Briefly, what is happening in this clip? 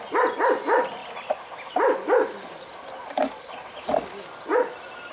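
A dog barking in runs of several quick barks, again and again with pauses between.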